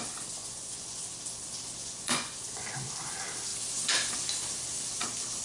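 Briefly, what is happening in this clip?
Plastic cable connectors being unclipped and pulled out of a flat-panel TV's main circuit board.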